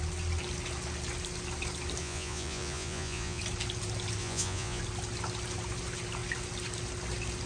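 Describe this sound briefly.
Steady rain falling, with scattered drops tapping and running water, over a low rumble and a faint steady hum.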